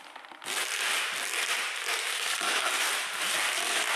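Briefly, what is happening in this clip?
Mylar foil balloons crinkling and crackling as they are stomped and squashed underfoot, in loud stretches that come and go. Feet thud on the gym mat now and then.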